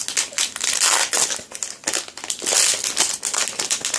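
Crinkling of a Pokémon booster pack's foil wrapper as it is handled and opened: irregular rustles, loudest about a second in and again near three seconds.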